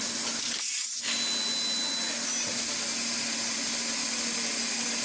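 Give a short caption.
Chiron FZ08S 4-axis vertical machining center running: a steady mechanical whir with a high hiss and a few steady tones.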